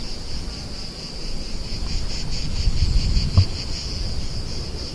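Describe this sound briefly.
Insects stridulating in a continuous, finely pulsing high buzz.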